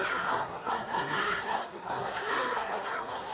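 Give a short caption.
A crowd of young students shouting and cheering excitedly, with many high voices overlapping in a dense, continuous din.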